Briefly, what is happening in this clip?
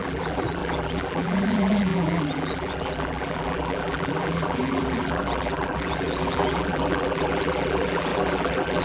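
A motor engine running.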